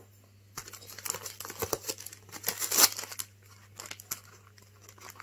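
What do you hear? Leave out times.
Clear adhesive tape being pulled off its roll and torn, in short strips, with plastic crinkling as it is handled.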